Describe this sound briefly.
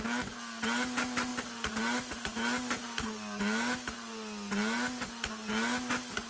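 Mazda RX-8's twin-rotor Wankel engine revved hard and held at high revs.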